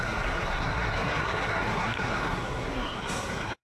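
Steady low rumble of an engine running, with a faint high steady whine over the first half or more. The sound cuts off abruptly just before the end.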